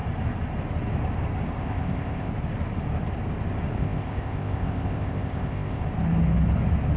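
Low, steady rumble of heavy diesel machinery, heard through a vehicle's closed window. It swells louder for about a second near the end, with a brief low hum.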